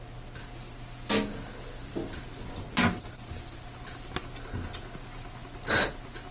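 Two cats playing in an empty enamel bathtub: scattered short knocks and scuffs of paws and bodies against the tub. Three louder ones come about a second and a half, two and a half and five and a half seconds in, over a faint steady hiss.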